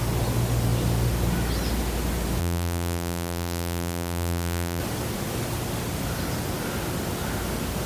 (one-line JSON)
{"title": "Sherwood Forest - Spring", "date": "2002-04-23 13:41:00", "description": "Dappled sunlight on a spring afternoon brings peaceful tranquility to the 'burbs, living here in status symbol land.\nMajor elements:\n* Leaf blowers\n* Lawn mowers\n* Birds, dogs, insects\n* Planes, trains & automobiles\n* Distant shouts from the elementary school playground\n* My dog settling down in the sun", "latitude": "47.79", "longitude": "-122.37", "altitude": "106", "timezone": "America/Los_Angeles"}